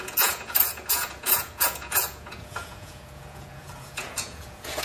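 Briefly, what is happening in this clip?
Hand tools and metal parts clinking and clicking, scattered knocks and scrapes.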